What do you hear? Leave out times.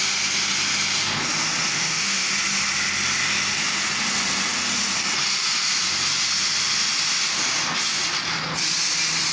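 Truck-mounted borewell drilling rig running: a steady engine hum under a loud, continuous rushing hiss of compressed air as the borehole is flushed.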